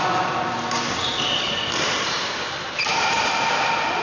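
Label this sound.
badminton racket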